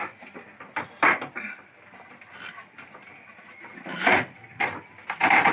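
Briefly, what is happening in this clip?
Wooden handloom working: irregular wooden knocks and clacks as the weft is passed by hand and the beater is pulled in against the cloth.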